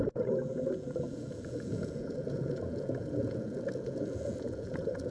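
Muffled underwater noise picked up by a diving camera: a dense, irregular low rumble of moving water. It drops out for an instant just after the start and cuts off suddenly near the end.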